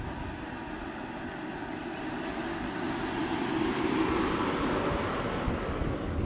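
Road vehicle passing close by: a steady rush of tyre and engine noise that swells to its loudest about three and a half to four and a half seconds in and then fades away.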